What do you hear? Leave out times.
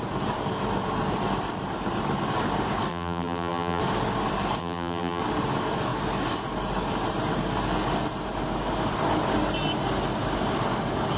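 Truss screed vibrator running steadily, its motor and vibrating beam giving a continuous mechanical drone with scattered rattles.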